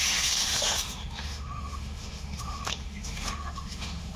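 Water splashing as amrul leaves and chillies are washed, stopping about a second in; then scattered drips and small clicks.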